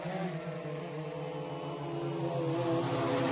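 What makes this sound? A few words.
drone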